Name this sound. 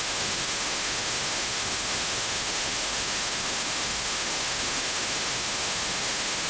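static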